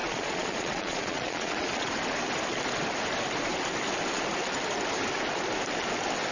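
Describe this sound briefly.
Shallow, fast-flowing muddy river rushing steadily over stones.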